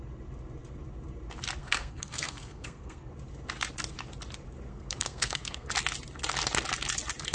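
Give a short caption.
A small plastic blind bag holding a mini figure is crinkled and torn open by hand.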